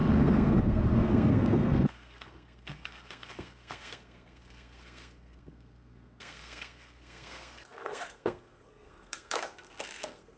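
Loud, steady rumble of a vehicle cabin in motion for about two seconds, cut off abruptly. Then soft rustling of a plastic bag and plastic takeout containers being handled, with a few sharp plastic clicks near the end.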